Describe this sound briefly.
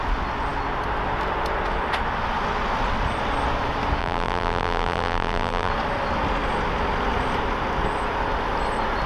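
A vehicle engine running steadily.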